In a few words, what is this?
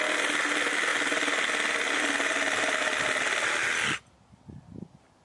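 reciprocating saw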